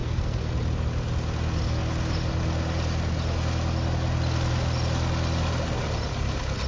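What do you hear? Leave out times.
Piston engine and propeller of a single-engine Cessna light aircraft running as it taxis. The engine is somewhat fainter while the plane is far off and grows louder as it comes close.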